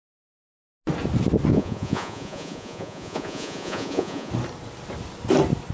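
Silence for about a second, then scattered knocks and clicks of handling over a faint steady hiss, with a louder knock just before the end.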